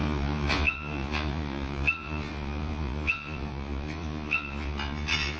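Four sharp metal-on-metal clinks, evenly spaced about a second and a quarter apart, each with a short high ring, over a steady low workshop rumble.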